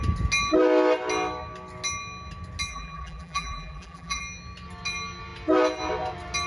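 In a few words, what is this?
train horn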